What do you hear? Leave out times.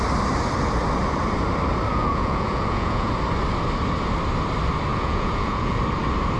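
Loud, steady roar of the Bridal Veil Falls at Niagara, close to the falling water.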